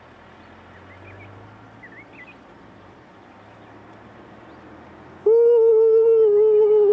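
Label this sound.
human hoot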